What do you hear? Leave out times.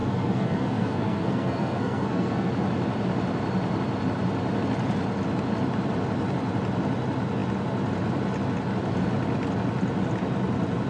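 Semi truck cruising on a highway, heard from inside the cab: a steady diesel engine drone mixed with tyre and road noise.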